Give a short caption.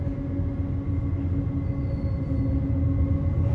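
Paddle wheel of the paddle steamer Goethe churning through the river, heard from the viewing window beside it: a steady low rumble and splashing water, with a constant machinery hum over it.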